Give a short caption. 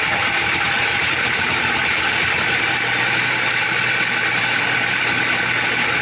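Vertical band sawmill running, its blade ripping lengthwise through a trembesi (rain tree) hardwood beam: a loud, steady mechanical noise with a faint hum.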